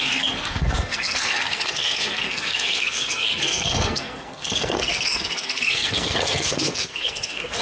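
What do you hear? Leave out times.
A flock of budgerigars chattering, a dense stream of chirps and warbles with no break, broken by a few short low thumps.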